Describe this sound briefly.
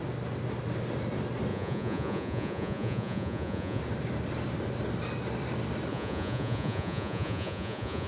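Freight train cars rolling past on steel rails with a steady rumble.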